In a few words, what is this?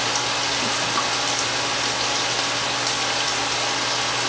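frying food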